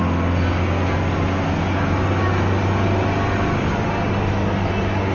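City bus engine and road noise heard from inside the passenger cabin while driving: a steady low drone with tyre and road rumble.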